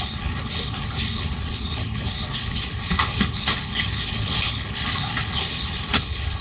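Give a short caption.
Dry kindling sticks being snapped and chopped with a sickle: scattered sharp cracks and knocks.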